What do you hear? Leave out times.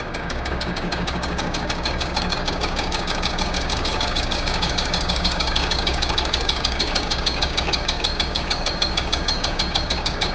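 Victor lathe turning the built-up end of an electric motor rotor shaft with a cutting tool: steady machine running with cutting noise.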